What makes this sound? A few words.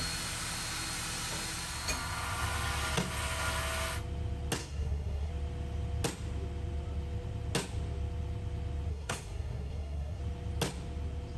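sledgehammer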